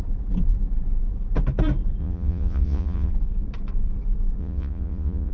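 Car driving slowly over a rough, unpaved gravel and mud road, heard from inside the cabin. There is a steady low rumble of engine and tyres, with a few sharp knocks and rattles, the loudest cluster about one and a half seconds in.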